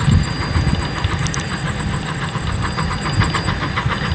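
Rogers K class No. 88 steam locomotive working along the line, its exhaust chuffing in a quick, even rhythm over a low rumble.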